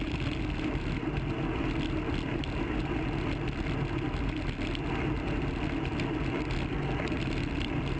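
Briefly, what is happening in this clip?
Steady, loud wind rumble on the microphone of a handlebar-mounted camera on a road bike riding at speed.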